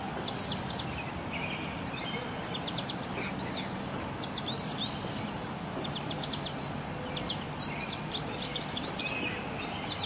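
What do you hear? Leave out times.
Small birds chirping and singing in quick bursts throughout.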